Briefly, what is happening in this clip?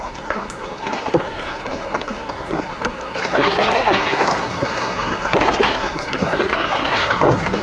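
Film soundtrack of a small boat being rowed or paddled: irregular oar splashes and water sloshing.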